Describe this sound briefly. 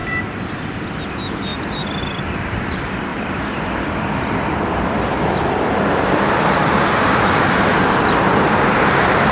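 A train at a grade crossing.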